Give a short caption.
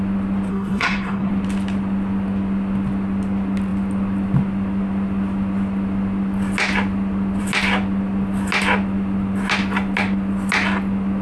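Kitchen knife cutting through raw potato and striking a plastic cutting board in single sharp knocks.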